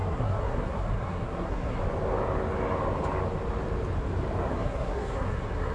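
City highway traffic: a steady low rumble of engines and tyres on the road, with the tyre noise of a passing vehicle swelling and fading around the middle.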